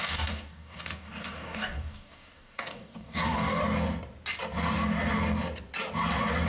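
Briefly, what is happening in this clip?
A steel double chisel bit file being pushed by hand across a chainsaw chain's cutter, square-grinding the tooth.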